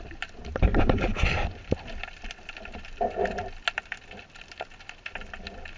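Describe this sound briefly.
Underwater sound through a camera mounted on a speargun: a steady watery rush with scattered clicks and knocks from handling the gun, and low rumbling swells of water movement a few times.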